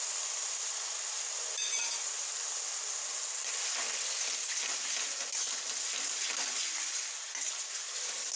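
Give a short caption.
Onion-tomato masala paste sizzling in oil in a kadai over a low gas flame.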